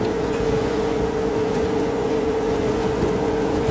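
Steady room tone: an even hiss with a constant mid-pitched hum and no distinct events.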